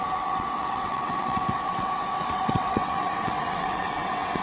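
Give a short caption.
Oil filling machine running: a steady machine whine with two held tones over a hiss of fan-like noise.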